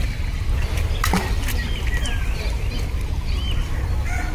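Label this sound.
bird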